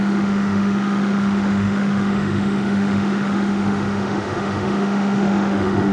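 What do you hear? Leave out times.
Whirlpool front-loading washing machine running, on a machine that fails to spin.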